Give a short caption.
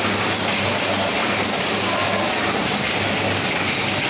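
Automatic vertical form-fill-seal pouch packing machines running steadily, a continuous mechanical clatter over a steady high-pitched hiss and a low hum.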